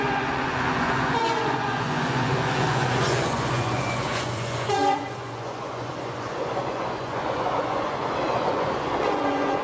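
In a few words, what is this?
passing train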